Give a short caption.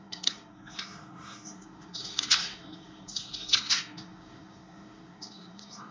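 Bible pages being turned by a congregation: scattered short papery rustles and flips at irregular intervals, over a steady electrical hum.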